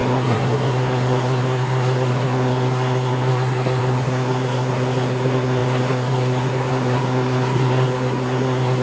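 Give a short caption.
Jabiru SP500 light aircraft's engine and propeller droning steadily in cruise, heard inside the cabin.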